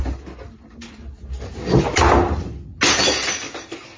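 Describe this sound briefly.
A husky rummaging in a kitchen wall cabinet: rustling and knocking.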